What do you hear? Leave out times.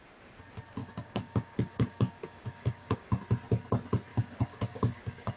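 Typing on a computer keyboard.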